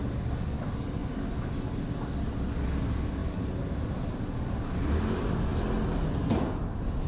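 Steady low rumble of street traffic. A passing vehicle rises and falls in pitch about five to six seconds in, followed by a single sharp click.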